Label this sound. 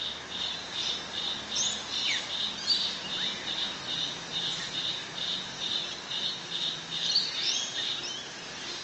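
insect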